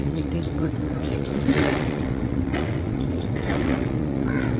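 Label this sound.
bird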